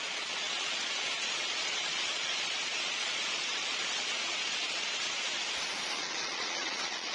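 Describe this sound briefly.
Heavy rain pouring steadily.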